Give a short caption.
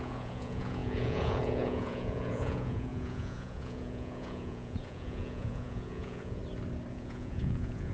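A motor running with a steady low hum that holds one pitch throughout.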